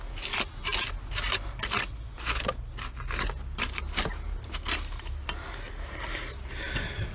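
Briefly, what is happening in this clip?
Small hand tool scraping and picking at hard-packed, glass-strewn dirt around a buried glass bottle: irregular scrapes and sharp clicks.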